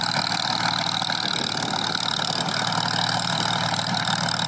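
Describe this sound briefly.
Supermarine Spitfire PR.XI's Rolls-Royce Merlin V12 running at low taxiing power as the aircraft rolls past.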